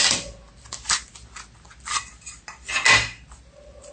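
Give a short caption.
Glossy slime being lifted and pressed by hand, giving irregular sticky clicks and crackles.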